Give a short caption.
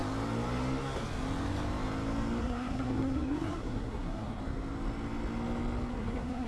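Honda Shine 125's air-cooled single-cylinder engine accelerating hard through the gears, under wind rushing past the microphone.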